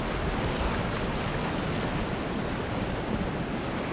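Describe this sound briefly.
Whitewater rapids rushing steadily, heard close up from on board a kayak running the rapid, with low rumbles of wind on the microphone that come and go.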